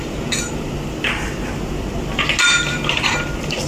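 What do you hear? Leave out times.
Plastic wiring-harness connectors and cables clicking and rattling as they are handled on a car navigation head unit's metal chassis: scattered light clicks.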